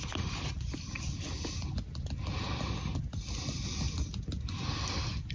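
A small hand pepper grinder being twisted, giving a faint rasping grind in several short stretches, with one sharp click just after the start.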